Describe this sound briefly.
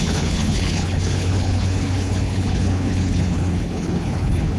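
A car driving.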